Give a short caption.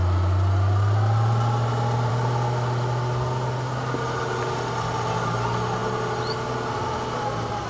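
1964 Unimog's turbo-diesel engine working hard under load on a steep climb.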